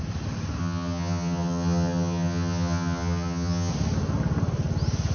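Engine running steadily with a fast, even low pulsing, a little louder about one and a half seconds in. A few short, high rising chirps come through in the second half.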